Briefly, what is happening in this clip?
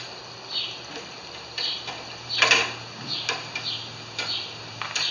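Irregular metallic clicks and clinks of pliers working a steel stop cable at a lawn mower's handle.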